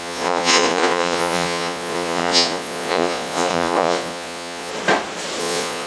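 Metal pieces clattering and clinking together as a hand rummages through them in a drawer: the aluminium profile sections of a Festool multi-routing template. The clatter comes in several short irregular bursts.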